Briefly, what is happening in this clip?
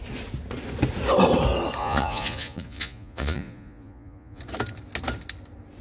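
Keys jangling and clicks in a 2006 VW Crafter van's cab.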